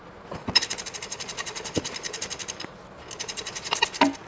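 Ratchet wrench clicking rapidly, about a dozen clicks a second, in two runs while an engine mount nut is run off its stud, with a short knock near the end.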